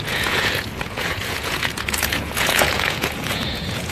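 Plastic packaging wrap crinkling and rustling as a wrapped chrome sissy bar is handled, in short scattered crackles.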